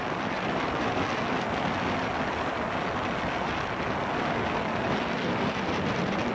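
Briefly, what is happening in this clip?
Wind rushing over the microphone of a moving motorcycle, with the engine running underneath.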